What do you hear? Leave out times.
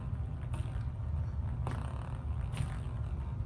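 A cat batting a ping-pong ball on a table tennis table: irregular light taps and scrapes, about a dozen, over a steady low hum.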